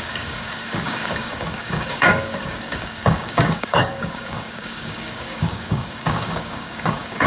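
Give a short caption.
Metal spatula scraping and clinking against an aluminium wok while stir-frying snow peas and meat, with a light sizzle underneath. The scrapes and knocks are irregular.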